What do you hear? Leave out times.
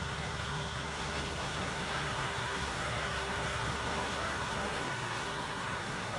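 Kubota M6040SU tractor's four-cylinder diesel engine running steadily under load as it pulls a rotary tiller through a flooded paddy, with mud and water churning and splashing.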